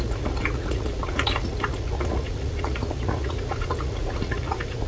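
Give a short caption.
A person drinking from a small glass bottle in long swigs: faint gulps, swallows and small liquid clicks, over a low steady hum.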